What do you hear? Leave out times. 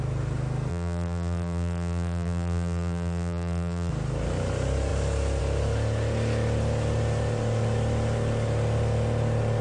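Small boat motor pushing a kayak upstream.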